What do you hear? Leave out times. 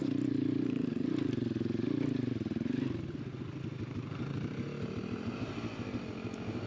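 Apollo RFZ 125cc pit bike's single-cylinder four-stroke engine running under throttle, its pitch rising and falling as the revs change.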